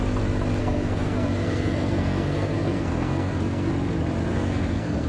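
A quad's (ATV's) engine running at fairly steady revs, its pitch holding level with only a slight waver.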